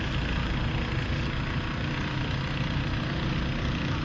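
An engine idling steadily, a low even rumble.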